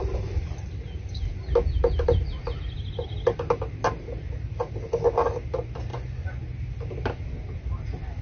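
Gasoline gurgling irregularly into a nearly full plastic gas can from a liquid transfer pump's outlet tube.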